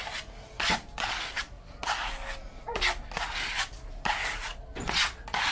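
Flexible plastic spatula scraping and smearing the first coat of decorative wall paint across a plastered wall. It makes short rasping swishes about two a second, with a few sharp clicks as the blade strikes the wall.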